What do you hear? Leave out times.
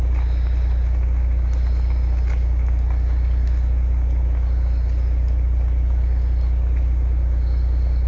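Vehicle engine running at a steady, low idle, with a few faint clicks over it.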